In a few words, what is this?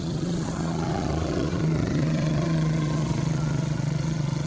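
engine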